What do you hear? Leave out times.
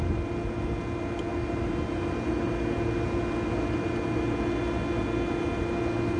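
Steady drone of rooftop machinery running nearby.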